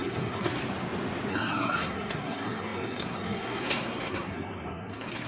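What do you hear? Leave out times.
Muscovy ducks pecking grain off concrete and a metal tray.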